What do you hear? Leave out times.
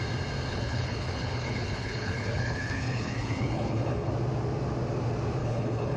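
MiG-23UB jet engine heard from inside the cockpit.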